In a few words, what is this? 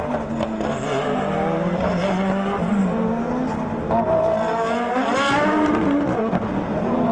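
race car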